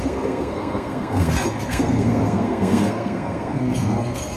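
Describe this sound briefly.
Alstom light-rail tram running past on a curved track with a rumbling steel-wheel sound.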